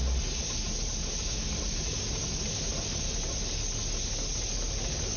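Steam hissing out around the cylinders of a century-old Alishan Forest Railway steam locomotive, a loud steady hiss over a low rumble that cuts off suddenly at the end.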